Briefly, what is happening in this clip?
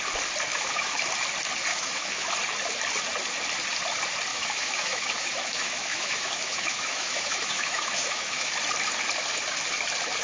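Shallow rocky stream running steadily, a continuous rush and trickle of water.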